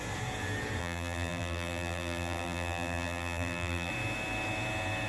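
Tormach 1100M CNC mill running and cutting a billet aluminium cylinder-head insert: a steady high spindle whine over a rough, churning cutting noise.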